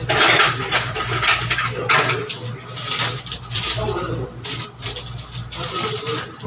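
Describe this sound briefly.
Thin gold bangles clinking against one another as a stack is turned in the hand, in scattered light metallic clicks, over a low steady hum.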